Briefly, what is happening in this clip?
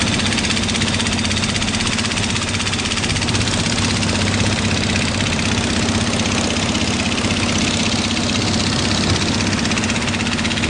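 An engine running steadily at an unchanging speed, loud, with a low even hum.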